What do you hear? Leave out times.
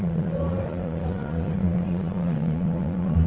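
Steady low hum over the background noise of an old sermon recording.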